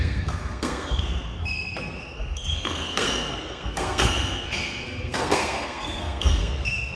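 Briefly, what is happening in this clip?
A squash rally.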